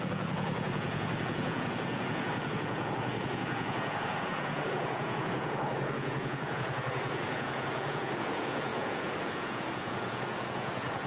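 CH-47F Chinook's tandem rotors running, a loud, steady, fast-pulsing rotor chop.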